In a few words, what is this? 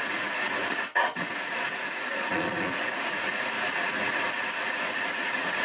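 radio static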